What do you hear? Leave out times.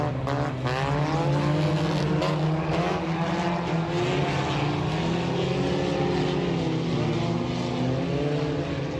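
Several four-cylinder dirt-track race car engines running hard around the oval, their pitch rising and falling as the cars accelerate, lift and pass.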